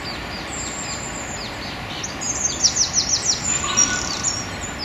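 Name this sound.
songbird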